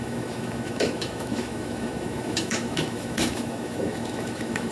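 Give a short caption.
Sharp plastic clicks and snaps as the parts of a white snap-together plastic test tube rack are pressed into place by hand. The clicks come singly at irregular intervals.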